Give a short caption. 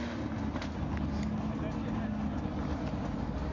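A car engine running with a steady low drone.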